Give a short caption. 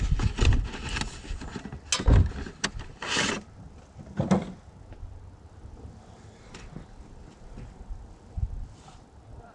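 Handling noise from unpacking a new engine air filter from its cardboard box: a busy run of clicks, rustles and knocks.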